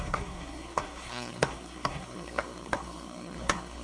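Chalk writing on a blackboard: a run of sharp, irregularly spaced taps as the chalk strikes the slate, with a short scratch about a second in. A steady electrical hum sits underneath.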